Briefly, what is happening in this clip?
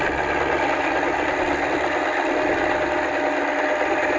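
Massey Ferguson tractor on steel paddy tracks working a rotary tiller through flooded mud: the engine running steadily under load with mechanical clatter from the tracks and tiller.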